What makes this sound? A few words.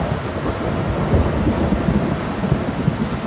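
rain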